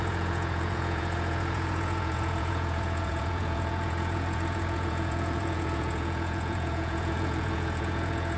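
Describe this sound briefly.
Massey Ferguson 260 tractor's diesel engine running at a steady speed, heard close from the driver's seat as the tractor drives along a rough dirt track. The engine note holds constant, with no revving.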